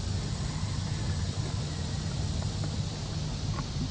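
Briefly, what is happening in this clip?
Outdoor forest ambience: insects keep up a steady high-pitched buzz over a low hum, with a few faint clicks.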